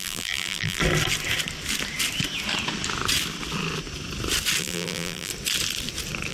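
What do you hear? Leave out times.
A stray cat purring steadily while being petted, with dry leaves crackling and rustling as it moves over them.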